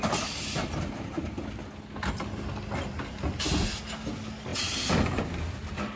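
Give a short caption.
Mercedes Econic refuse truck with a Faun Variopress body running with a steady hum while its Zoeller lifters tip wheelie bins into the hopper.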